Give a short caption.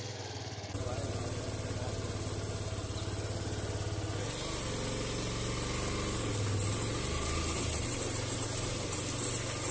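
Motorcycle engine running at low speed as the bike rolls slowly over a rough gravel lane.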